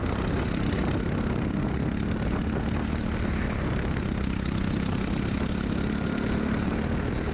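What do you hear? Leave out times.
Racing kart engine running hard, heard from the driver's seat.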